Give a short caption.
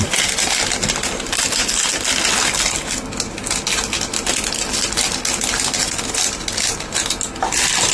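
Rummaging through packets: irregular rustling and crinkling of plastic with scattered clicks and knocks, coming in spells with quieter gaps between.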